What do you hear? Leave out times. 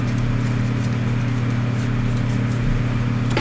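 Trading cards being sorted and shuffled by hand, faint rustling over a steady low hum.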